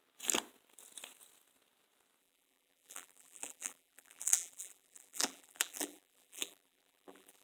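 Homemade slime of gel bath, glue and borax being squished and pulled apart by hand, giving irregular crackling, tearing sounds in short bursts, one a little under half a second in and a busy run from about two and a half to six and a half seconds in.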